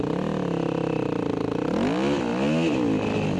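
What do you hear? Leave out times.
Dirt bike engine running at low revs with a fast, even pulse.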